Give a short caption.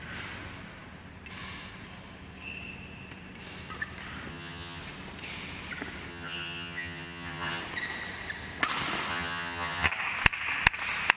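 Badminton doubles rally.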